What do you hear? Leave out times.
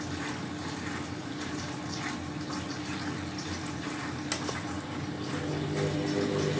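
Candy Grand'O Vita front-loading washing machine filling for its softener rinse: water pouring steadily into the drum.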